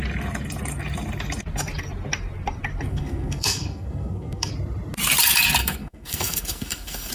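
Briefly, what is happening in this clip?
Glassware handling as a drink is mixed: a metal spoon stirring and clinking in a glass.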